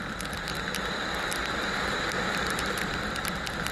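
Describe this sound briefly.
Motorcycle on the move: a steady rush of wind and running noise, with occasional small clicks.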